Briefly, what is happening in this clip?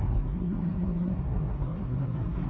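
Chevrolet Camaro ZL1 cruising steadily at highway speed, heard from inside the cabin.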